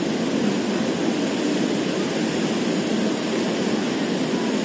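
Steady rushing of a waterfall, an even, unbroken roar of falling water.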